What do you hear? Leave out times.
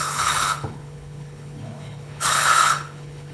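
Aerosol can of cockroach insecticide spraying in two hissing bursts.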